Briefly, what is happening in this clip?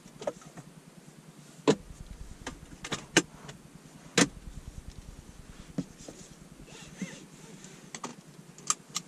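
Scattered clicks and knocks from a hand handling the car's interior door trim and controls in a quiet cabin.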